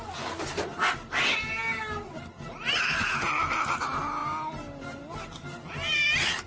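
A domestic cat meowing in drawn-out calls: a short call about one and a half seconds in, a long call falling in pitch from about three seconds, and a short wavering call near the end.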